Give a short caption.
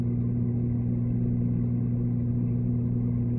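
Steady low hum of the reef tank's water pumps and powerheads, picked up underwater through the camera's waterproof housing, with two strong unchanging low tones.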